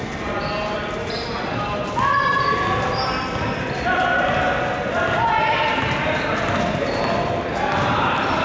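Basketball dribbled on a hardwood gym floor, with short sneaker squeaks and shouting voices echoing in a large gym.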